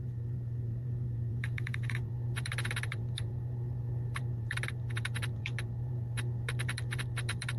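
Typing on a smartphone's on-screen keyboard: short, sharp key clicks in quick irregular clusters, starting about one and a half seconds in, over a steady low hum.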